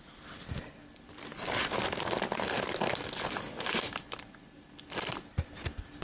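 Plastic snack wrappers crinkling and rustling as they are handled, an irregular crackle for about three seconds starting one and a half seconds in, then one shorter burst.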